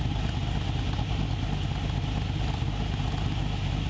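LS V8 with a VCM9 camshaft idling through a quad-tip exhaust: a steady, noticeable idle that is not rough.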